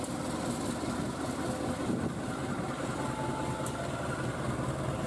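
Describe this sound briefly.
CC201 diesel-electric locomotive running close by as the train rolls past, a steady engine noise.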